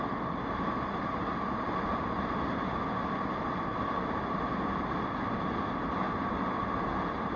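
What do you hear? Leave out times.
Riding noise of an Aprilia SR 150 scooter at highway speed: steady wind and engine rush with a constant whine.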